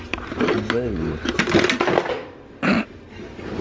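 A low voice briefly in the background, with several sharp clicks and a short rustle about two and a half seconds in as plastic pet bowls and a water bottle are handled on a store shelf.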